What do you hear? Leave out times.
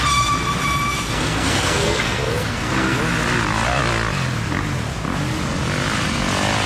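Several dirt bike engines revving on a woods trail, their pitch rising and falling as riders accelerate and back off, over a constant drone of more bikes farther off.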